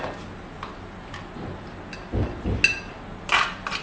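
A plastic tub of heavy gloss gel medium being handled and its lid opened: scattered sharp clicks, a couple of dull thumps about halfway, and a short scrape near the end.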